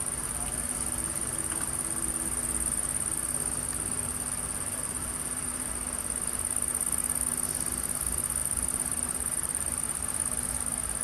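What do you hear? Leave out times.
Insects, crickets or bush crickets, chirring in a continuous high-pitched band over a low steady hum.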